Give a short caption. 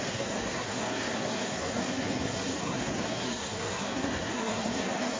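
Freight cars of a CSX train rolling past close by: a loud, steady noise of steel wheels running on the rails.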